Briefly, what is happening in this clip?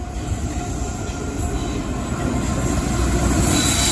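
Pacific National diesel locomotive 9322 approaches with a passenger train, its engine and wheels rumbling and growing steadily louder.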